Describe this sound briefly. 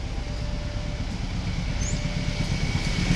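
Diesel-electric locomotive hauling a passenger train through a station without stopping.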